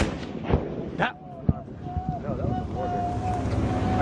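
Gunfire in a firefight: four sharp shots within the first two seconds, with a man's voice calling out between and after them.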